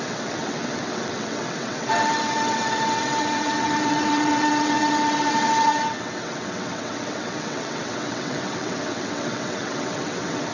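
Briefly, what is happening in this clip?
Busselato Jet Concept CNC router's 12.5 kW routing spindle running and machining a wood panel, over a steady mechanical rush.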